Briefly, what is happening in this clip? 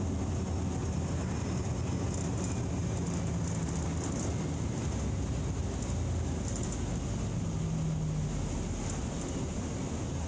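Cabin noise inside a moving city bus: a steady low rumble of engine and road.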